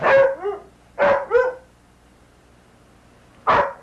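A dog barking in short sharp barks: two quick barks, two more about a second later, then a single bark near the end.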